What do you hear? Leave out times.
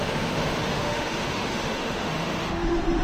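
Heavy diesel farm machinery running.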